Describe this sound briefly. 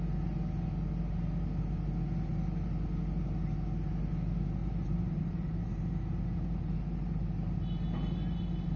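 Diesel engine of a Sunward rotary drilling rig running steadily, a deep even drone.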